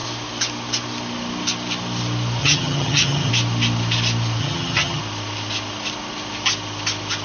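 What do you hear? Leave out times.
Tombow brush marker flicked across paper in short strokes, a run of light, quick ticks and scratches.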